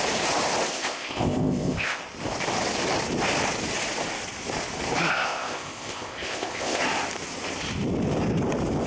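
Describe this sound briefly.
Wind buffeting the microphone during a fast downhill ski run, with the hiss and scrape of skis carving over packed snow.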